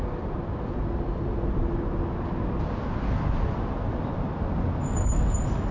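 Steady street traffic noise from cars driving on a city road, with a louder low rumble of a passing vehicle about five and a half seconds in, and a few brief, very high-pitched squeaks at the same moment.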